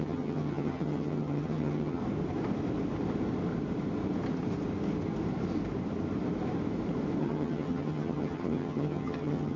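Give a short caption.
Inside the cabin of a Boeing 737-800 landing: a steady low rush of the CFM56 engines and airflow.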